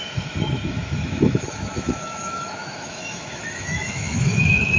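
Jet engines of a rear-engined regional jet on its takeoff roll, heard at a distance: an uneven low rumble that swells and fades, with an engine whine that rises in pitch about three and a half seconds in.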